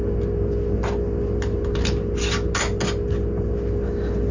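Wide-mouth glass canning jar and its lid being handled: a scatter of short rubs, scrapes and clicks, loudest a little past the middle, as the rim is wiped clean and the lid is set on. A steady low hum runs underneath.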